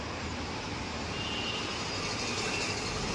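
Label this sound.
ambient noise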